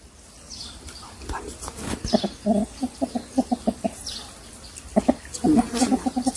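Rooster clucking: two runs of quick, low clucks, about five or six a second, the second run starting about four and a half seconds in.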